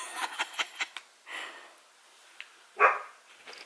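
A cat jumping and scuffling at a toy on a couch: a few short, sudden sounds, the loudest at the start with a brief squeak in it, and another sharp one about three seconds in.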